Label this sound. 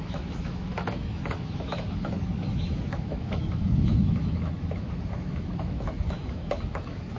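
rumble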